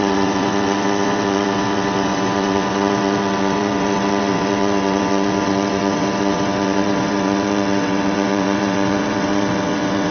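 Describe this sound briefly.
CNC woodworking machining centre running: a steady drone of several held tones over a hiss.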